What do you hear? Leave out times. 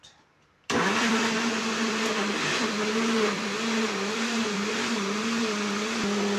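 A few light knocks and clinks.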